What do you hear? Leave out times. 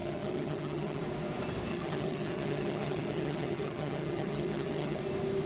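Düsseldorf Airport SkyTrain suspended monorail running along its elevated guideway, heard from inside the car: a steady rumble with a drive whine held at one pitch.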